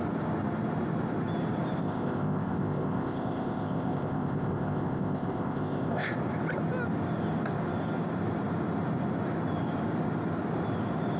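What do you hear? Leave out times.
Steady background noise.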